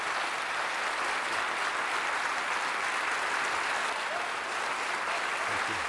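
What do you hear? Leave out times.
A large audience giving a standing ovation, sustained steady applause that fills the hall.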